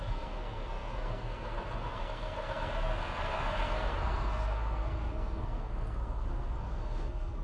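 A box truck running as the bike passes close beside it, a steady hum and hiss that swells to its loudest about three and a half seconds in and then fades. Under it, a steady low rumble of wind on the microphone.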